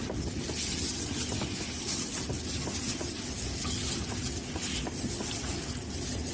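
Plastic-gloved hands tossing chicken pieces in flour in a metal bowl: irregular soft rustling and patting of glove, flour and meat, over a steady low background rumble.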